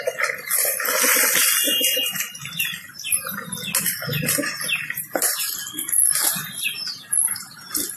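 Small birds chirping repeatedly over a faint hiss of nethili (anchovies) frying in hot oil, with a few sharp clicks, the loudest about six seconds in.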